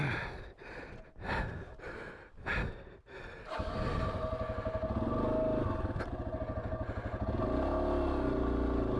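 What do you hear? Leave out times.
Yamaha XT250's single-cylinder four-stroke engine working in bursts of throttle over rock ledges, with two long pulls and quieter spells between. Sharp knocks and clatter break in several times.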